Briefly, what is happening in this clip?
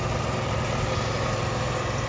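Engine of a turf utility vehicle carrying a sprayer tank, running steadily at low speed with a constant low hum.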